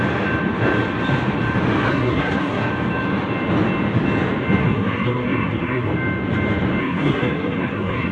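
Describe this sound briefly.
A freight train of autorack cars rolling past a grade crossing: a steady rumble and clatter of wheels on the rails, with a thin steady high-pitched tone running over it.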